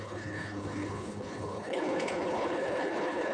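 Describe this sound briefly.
Kirby Classic III upright vacuum running steadily with a constant motor whine.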